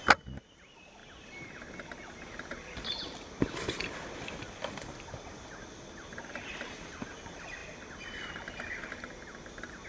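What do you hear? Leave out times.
Birds calling and chattering over a steady high insect-like drone.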